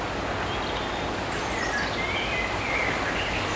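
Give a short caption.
Outdoor ambience: a few faint bird chirps over a steady background hiss.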